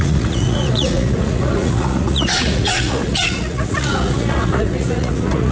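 Feral chickens clucking, with three short, loud calls in quick succession about halfway through.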